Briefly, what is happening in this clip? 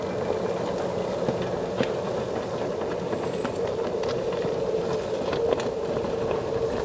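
Traxxas TRX-4 Defender 1/10-scale RC rock crawler's electric motor and gear drivetrain whining steadily at crawling speed, with scattered clicks and scrapes of the tyres on rock.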